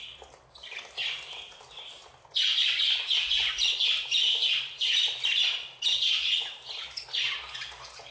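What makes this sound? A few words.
budgerigar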